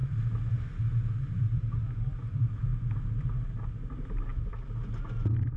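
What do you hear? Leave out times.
Heavy wind buffeting on the microphone over the rushing hiss of water and spray along a racing yacht's hull as it surfs downwind at speed.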